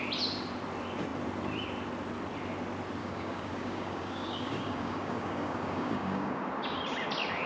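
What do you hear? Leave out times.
Birds chirping in short calls now and then.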